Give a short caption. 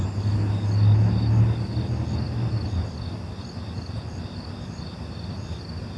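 Crickets chirping steadily in a fast pulsing chorus.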